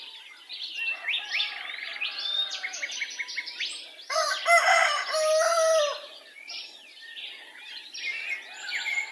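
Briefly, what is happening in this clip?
Wild birds singing and chirping in the trees, many short calls overlapping.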